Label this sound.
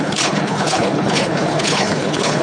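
pinball solenoid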